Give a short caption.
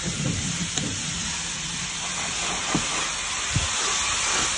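Black & Decker SteamWorks BD1200 steam cleaner jetting steam with a steady hiss that starts suddenly, with a few light knocks from handling.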